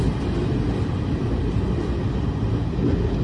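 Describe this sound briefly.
Garib Rath Express passenger train running along the track, heard from an open coach door: a steady low rumble of wheels on rails, with a few sharp clicks along the way.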